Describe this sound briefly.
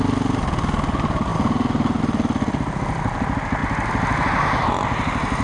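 Single-cylinder four-stroke engine of a 2007 KTM 450 EXC enduro bike, heard from a camera on the bike, revving up and falling back again and again as the rider accelerates and shifts.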